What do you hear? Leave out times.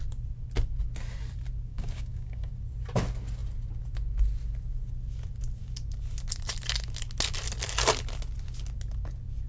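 Trading card pack wrappers being torn open and crinkled by hand in irregular bursts.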